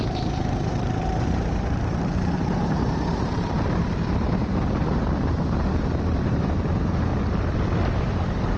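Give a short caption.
Racing kart engine running hard on track, its pitch climbing and dropping as the kart accelerates and brakes through the corners. Heavy wind rush is on the microphone, with a few brief bursts in the upper range.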